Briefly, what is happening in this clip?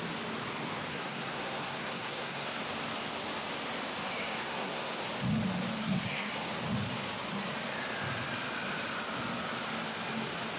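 Artificial waterfall pouring onto rockwork and into a pool, a steady rush of falling, splashing water heard close up.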